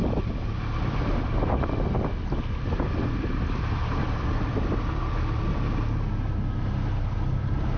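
Small boat's motor running steadily as the boat moves over the water, a constant low hum, with wind buffeting the microphone.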